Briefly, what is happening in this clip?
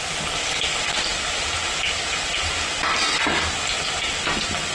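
Minced garlic frying in hot oil in a steel pan.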